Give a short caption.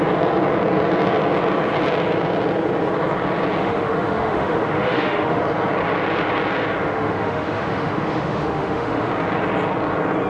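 Jet Waco biplane (Taperwing Waco with a radial piston engine and a jet engine slung underneath) flying aerobatics.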